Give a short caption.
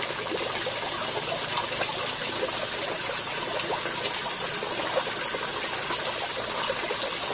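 Small stream of water trickling over rocks into a pool.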